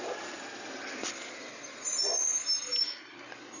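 Garbage truck moving along the street, its running and rolling noise building from about a second in, with a high-pitched squeal of the brakes over it, then dropping off suddenly just after three seconds.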